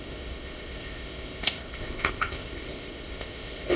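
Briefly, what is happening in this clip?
Computer mouse and keyboard clicks, a dozen or so short sharp clicks, some in quick pairs, over a low steady hum.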